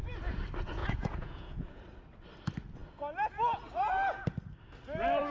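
Footballers shouting across the pitch over the wearer's running footsteps and a steady rumble of wind on the GoPro's microphone, with a single sharp knock about two and a half seconds in and loud calls in the second half.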